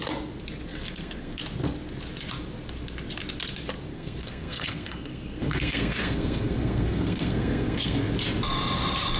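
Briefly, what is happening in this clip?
Foil butter wrapper being cut open with a knife and peeled back.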